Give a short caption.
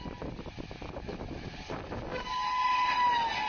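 An express train passing at high speed.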